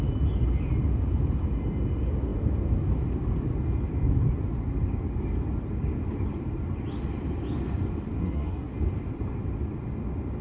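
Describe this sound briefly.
A light rail vehicle pulling away along the tracks: a steady low rumble that slowly fades.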